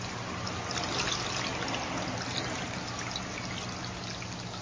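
Water running in a steady trickle, with faint clicks of chewing over it.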